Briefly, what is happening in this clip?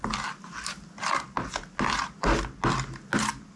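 Slime being stretched, folded and squished, giving rapid wet clicks and pops.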